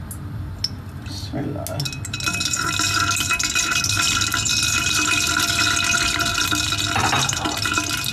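Cooking oil poured into a stainless steel pot, then a steady hiss with a faint hum that sets in about two seconds in.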